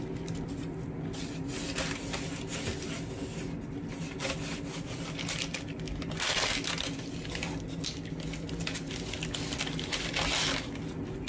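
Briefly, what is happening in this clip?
Hands rubbing an oily spice paste into whole sea bass on baking paper.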